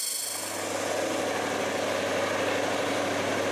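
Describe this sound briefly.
Diesel-hauled passenger train crossing a viaduct: the rumble of the train grows gradually louder.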